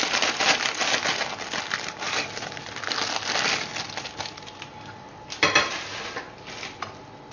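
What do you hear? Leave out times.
Dry Maggi instant noodle cakes being snapped and crumbled by hand, a dense crackling crunch in two long stretches with a short pause between.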